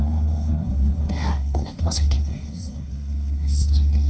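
A girl whispering softly in short breathy bursts, over a low steady hum.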